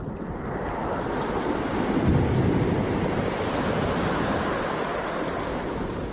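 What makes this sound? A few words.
surf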